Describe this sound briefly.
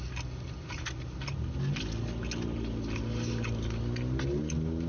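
A person chewing food, with short clicks and scrapes of a plastic fork in a foam takeout container, over a low steady rumble.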